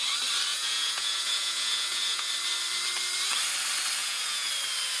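Cordless drill-driver running slowly in reverse, backing a stripped screw out of timber, with PTFE tape between the bit and the screw head giving the bit enough grip to turn it. A steady motor whine that shifts slightly in pitch about three and a half seconds in.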